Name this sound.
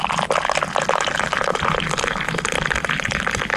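pouring liquid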